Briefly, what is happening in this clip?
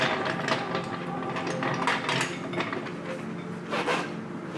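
Irregular metallic clinks and clanks from a hydraulic floor jack and jack stands being worked to lower the car.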